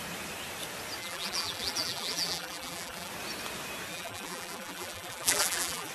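Steady rush of a creek's flowing water, with a bird singing a quick series of rising and falling whistled notes between about one and two and a half seconds in. A short cluster of sharp clicks comes near the end.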